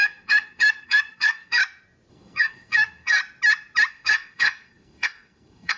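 Glass-over-cherry-soundboard friction turkey call in a walnut pot, played with a striker. It gives two runs of hen yelps, about seven notes each at roughly three a second, each note breaking from low to high. The tone is fairly clear but still has some rasp. Near the end come a couple of sharp, short cutts.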